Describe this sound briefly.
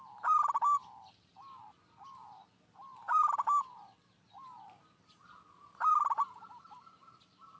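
Zebra dove (perkutut) cooing.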